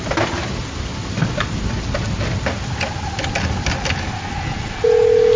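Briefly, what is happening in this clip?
Papers and objects rustling and knocking on a desk over a steady background hiss.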